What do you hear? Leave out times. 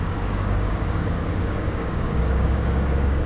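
Volvo FH 460 truck's 13-litre six-cylinder diesel engine and road noise while driving, a steady low rumble that shifts now and then.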